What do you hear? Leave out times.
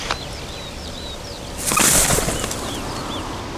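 Small birds chirping and twittering in the background over a faint outdoor hiss.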